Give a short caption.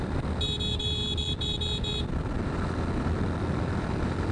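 Steady engine, road and wind noise from riding a motorcycle on a highway, broken by a high vehicle horn blowing in five short blasts.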